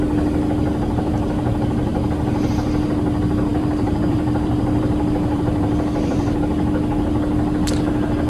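A steady hum: one constant tone over a low, even rumble, with a faint click near the end.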